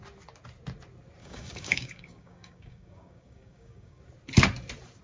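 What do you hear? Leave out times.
Handling sounds from work at a craft table.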